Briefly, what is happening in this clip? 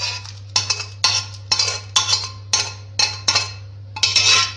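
Boiled rajma and their cooking liquid poured from an aluminium pressure cooker into a kadai of gravy.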